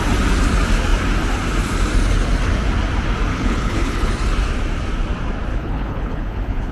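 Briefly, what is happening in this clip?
Road traffic on a wet street.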